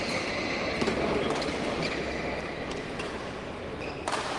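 Badminton rackets striking a shuttlecock back and forth in a rally, a sharp crack about once a second, the loudest near the end. Court shoes squeak briefly on the floor between shots, over a steady hall murmur.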